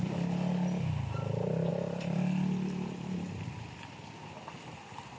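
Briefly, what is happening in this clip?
Hino 700 tractor unit's diesel engine running while the truck and its container trailer are manoeuvred.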